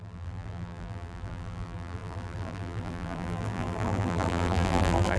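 Low background rumble and hum fading in from silence and growing steadily louder, with a brief faint voice near the end.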